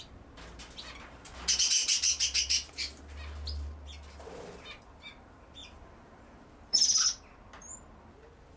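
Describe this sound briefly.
Small aviary birds calling.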